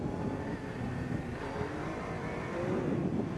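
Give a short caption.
Triumph Tiger 800 XCx's three-cylinder engine accelerating through the gears on a dirt road: the engine note rises, drops at a shift, and rises again. Wind and tyre noise grow as speed builds.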